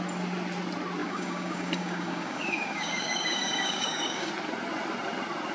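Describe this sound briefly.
Outdoor background noise with faint voices.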